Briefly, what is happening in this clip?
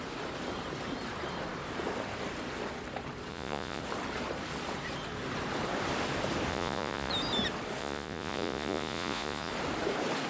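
Sea waves washing with wind noise, a steady rush of water.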